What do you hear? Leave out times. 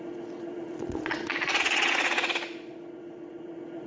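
Parrot chicks giving food-begging calls while being hand-fed.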